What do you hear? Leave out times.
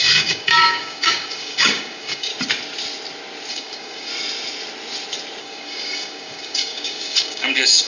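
Metal clinking and scraping as a brake drum is handled and slid over the hub and drum brake shoes to test the shoe adjustment.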